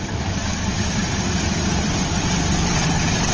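Diesel-electric locomotive of an approaching passenger train: a steady low engine rumble growing slowly louder as it nears, with a hiss building near the end.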